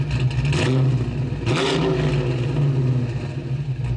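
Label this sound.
car engine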